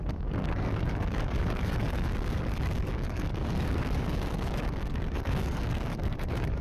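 Wind buffeting the microphone on a moving motorcycle: a steady, loud rush, with the motorcycle's running and road noise mixed in.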